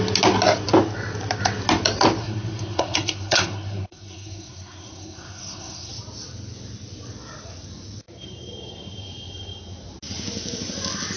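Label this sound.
spoon and bowl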